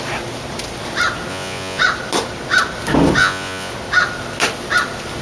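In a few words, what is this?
bird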